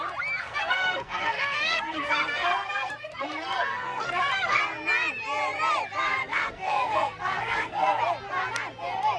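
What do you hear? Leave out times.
A group of children shouting and cheering excitedly, many high voices overlapping all through.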